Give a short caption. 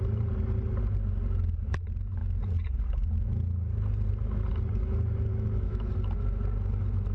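Quad bike (ATV) engine running under way, heard on board: a loud, steady low rumble whose pitch wavers a little as the throttle changes.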